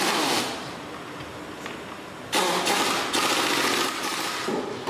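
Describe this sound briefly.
Pneumatic impact wrench hammering on the top-mount nut of an Audi A6 C6 front air strut, in bursts.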